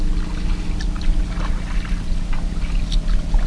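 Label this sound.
kayak paddle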